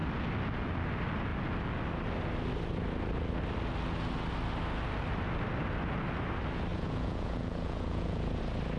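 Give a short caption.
Helicopter in flight: steady rotor and engine noise with a low, unchanging hum.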